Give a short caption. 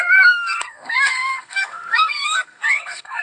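Several young puppies howling and whining together: high, overlapping cries that rise and fall in pitch, one short call after another.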